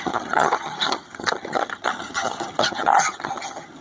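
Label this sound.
puppy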